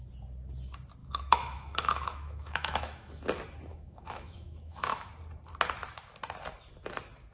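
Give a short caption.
Chalk tiles being bitten and chewed close to the microphone: irregular crisp crunches and crackles as the chalk breaks between the teeth.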